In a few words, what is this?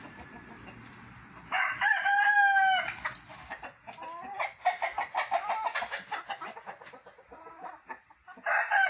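rooster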